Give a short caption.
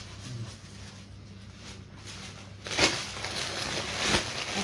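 Clear plastic clothing bags rustling and crinkling as they are handled.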